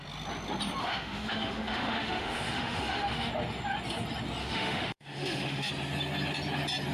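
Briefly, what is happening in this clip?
Crawler bulldozer's diesel engine running steadily under load, with the clank of its steel tracks and rocks knocking and scraping as its blade pushes them.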